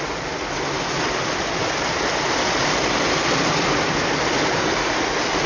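Sea surf washing below in a steady rushing noise that swells slowly.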